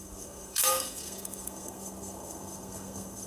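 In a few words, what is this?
pellet impact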